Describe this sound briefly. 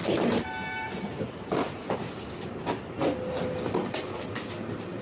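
Box cutter slitting the packing tape along a long cardboard carton, and the cardboard flaps being scraped and pulled open: a run of sharp cracks and scrapes.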